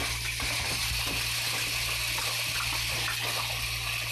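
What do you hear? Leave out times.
Water running from a kitchen tap into a sink.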